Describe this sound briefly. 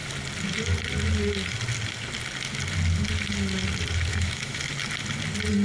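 Underwater ambience picked up by a submerged camera: a constant fine crackling.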